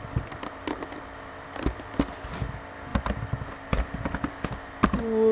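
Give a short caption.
Computer keyboard keys clicking irregularly as text is typed.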